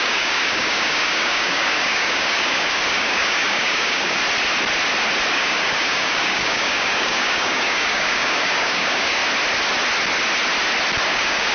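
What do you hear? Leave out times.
Strings of firecrackers exploding continuously at close range, the bangs so dense that they merge into one steady, loud crackle without separate reports. The sound is distorted by an overloaded microphone.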